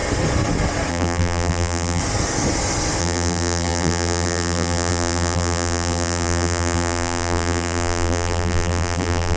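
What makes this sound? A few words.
jet aircraft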